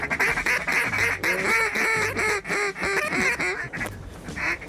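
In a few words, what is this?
quacking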